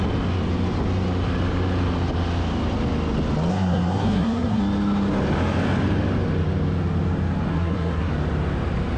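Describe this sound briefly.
Can-Am Renegade 1000 ATV's V-twin engine running under way.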